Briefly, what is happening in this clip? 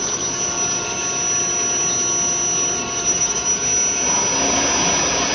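Hydmech horizontal band saw running a semi-automatic cut through bar stock, with a steady high whine.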